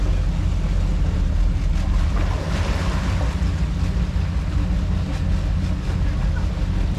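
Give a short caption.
Boat engines running with a steady low rumble while under way, with wind buffeting the microphone.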